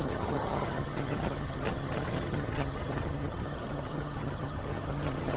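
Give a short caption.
Hero XPulse 200 motorcycle's single-cylinder engine running steadily while riding, with a steady low hum under a noisy haze.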